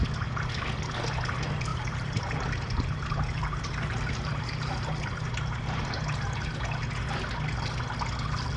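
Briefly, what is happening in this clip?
Water trickling steadily into a garden pond over a low steady hum, with a few short ticks or small splashes here and there.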